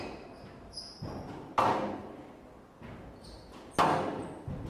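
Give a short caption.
Squash rally.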